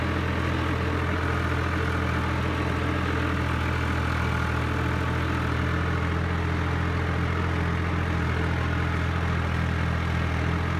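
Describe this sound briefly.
Tractor diesel engine running steadily under load while pulling a tillage implement through wet ground, heard from on the tractor.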